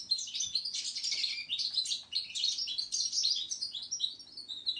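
Goldfinch mule, a goldfinch × canary hybrid, singing a long, fast, unbroken run of twittering chirps and trills, ending with a few falling notes just before the end.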